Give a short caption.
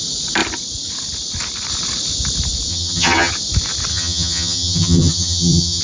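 Wild oysters being picked off a rock and dropped into a plastic bucket.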